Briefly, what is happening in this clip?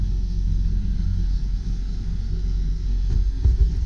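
Ford 7.3L PowerStroke turbo-diesel V8 idling steadily, a low even rumble.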